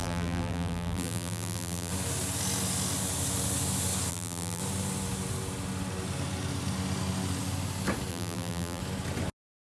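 Small engine of a stand-on lawn mower running steadily, with a single sharp click near the end.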